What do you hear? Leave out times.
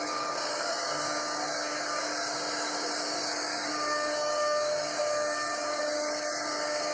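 CNC router spindle carving a wooden board: a steady whine over a hissing cutting noise.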